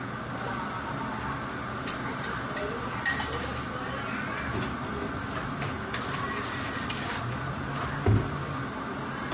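Kitchenware clatter: a single ringing clink a little over two and a half seconds in and a dull knock near the end, over a steady background hum.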